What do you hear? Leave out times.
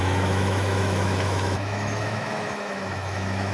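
Caterpillar D6R XL bulldozer's diesel engine working hard while pushing soil and brush on a slope.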